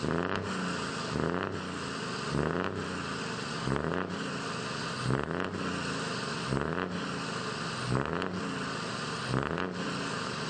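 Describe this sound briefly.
Scania NextGen S500 truck's 13-litre straight-six revved through an open exhaust pipe.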